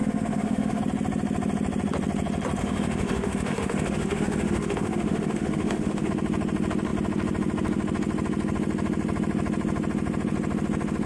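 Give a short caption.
Engine of a hydraulic log splitter running steadily.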